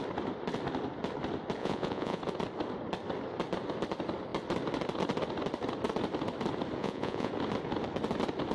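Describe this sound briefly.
Fireworks going off without a break: a dense, continuous crackle of rapid small bangs that runs on throughout.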